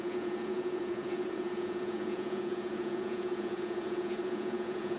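Steady mechanical hum with one constant mid-pitched tone running under it.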